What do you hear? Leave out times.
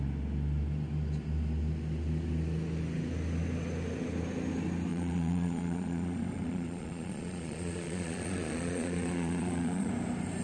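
Class 221 Super Voyager diesel-electric train's underfloor diesel engines idling steadily.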